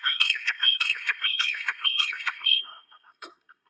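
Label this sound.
francolin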